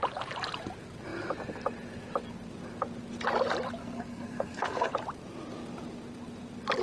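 Water splashing and sloshing around a fishing kayak while a rockfish is reeled in. There are three short splashy bursts, scattered light clicks and knocks from gear on the hull, and a faint steady hum underneath for most of the time.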